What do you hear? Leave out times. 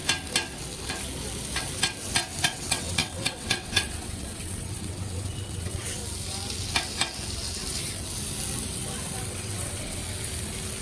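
Metal spatula tapping and scraping on a hot flat griddle in quick clusters of sharp clicks while the potato masala is spread on a dosa, over a steady sizzle of the dosa frying.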